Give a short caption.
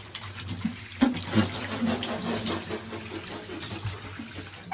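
Bathtub mixer tap running a thin stream of water into the tub, a steady splashing trickle.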